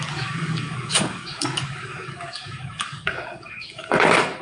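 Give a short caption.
Aluminium mess tin and its folding wire handle clinking as the tin is picked up: a few light clicks.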